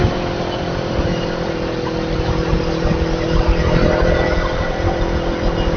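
Motorcycle engine running at a steady speed while riding, with wind rumbling on the microphone.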